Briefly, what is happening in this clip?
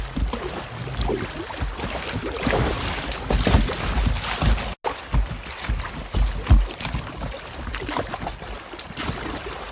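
River water rushing and splashing around an inflatable kayak as it runs shallow riffles, with low buffeting on the microphone.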